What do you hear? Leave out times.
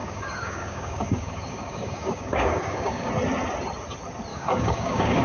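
Distant Renault Triber crawling slowly over a rocky dirt track, faint.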